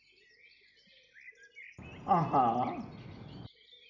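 Small birds chirping throughout. A brief human voice sound comes about two seconds in and is the loudest thing heard.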